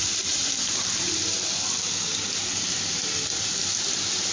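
Sliced small onions (shallots), green chillies and curry leaves frying in coconut oil in a wok, a steady sizzle, just after chilli and turmeric powder have been tipped in.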